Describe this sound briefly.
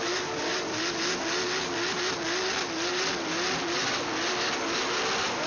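Drift car's engine revving hard, its pitch bouncing rapidly up and down as the throttle is worked, over tyres squealing through a smoky slide.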